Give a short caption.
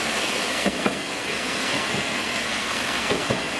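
Four-car KiHa 40-series diesel railcar set (KiHa 47 and KiHa 147) running past.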